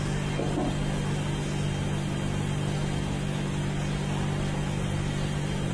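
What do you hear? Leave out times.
A steady low hum.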